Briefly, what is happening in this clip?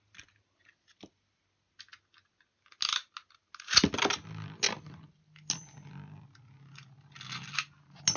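Metal-wheel Beyblade spinning tops whirring in a plastic stadium with a low steady hum.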